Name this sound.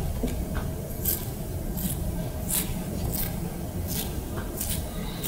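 paintbrush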